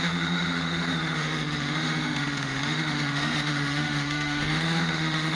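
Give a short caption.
Quadcopter's electric motors and propellers, heard from its onboard camera.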